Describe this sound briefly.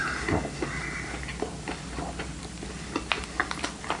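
Eating a vegan mushroom burger: chewing and mouth sounds, with scattered small clicks and crinkles as the bun and lettuce are handled.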